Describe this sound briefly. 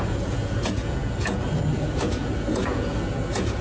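Pen-refill silicone oil filling machine running.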